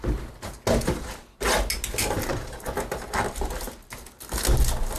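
A cardboard trading-card box being picked up and handled: light rustling and a few soft knocks, with one louder thump near the end.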